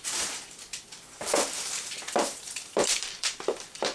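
A short rustle, then about five sharp knocks or taps at uneven intervals in a small room.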